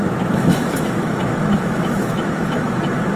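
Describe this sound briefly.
Steady road noise of a car driving, heard inside the cabin: engine and tyre hum.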